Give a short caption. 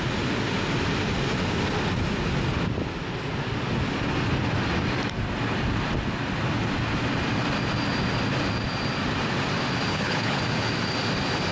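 Slow freight train passing.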